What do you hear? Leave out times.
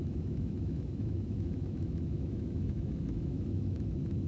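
Steady low rumble of a passenger plane's engines and airflow, heard from inside the cabin.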